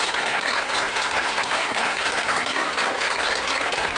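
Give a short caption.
A roomful of people applauding.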